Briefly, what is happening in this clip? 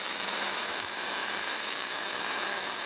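MIG welding arc crackling steadily as a Gullco MOGGY carriage drives the torch along a horizontal fillet weld on a steel beam.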